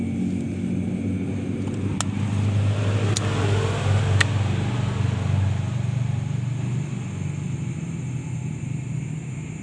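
A motor vehicle passing by: a low engine hum and tyre noise that swell to a peak about halfway through and then fade away. Three sharp clicks sound over it in the first half.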